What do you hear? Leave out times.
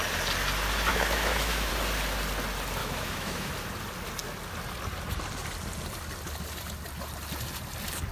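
Mahindra Scorpio SUV wading through a river.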